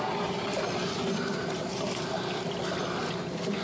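Water running steadily through PVC plumbing and splashing into an aquaponics grow bed as the system is first filled.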